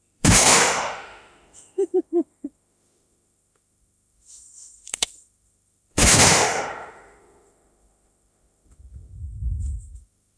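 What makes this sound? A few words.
revolver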